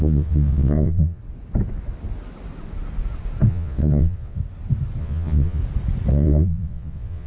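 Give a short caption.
Wind buffeting the microphone, a steady low rumble.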